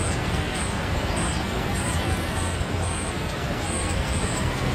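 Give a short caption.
Steady city street traffic noise with a low rumble, from road vehicles and trams around tram tracks.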